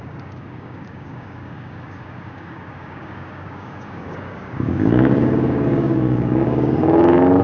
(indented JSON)
{
  "title": "El Colegio Rd, Goleta, CA, USA - Traffic, Birds, Morning Sounds",
  "date": "2019-10-24 08:33:00",
  "description": "Just outside the Westwinds apartment is a big cross street as well as a bus stop. There's a lot of traffic and bus noises, as well as some birds cawing and chirping. A plane also flies by at some point.",
  "latitude": "34.42",
  "longitude": "-119.86",
  "altitude": "9",
  "timezone": "America/Los_Angeles"
}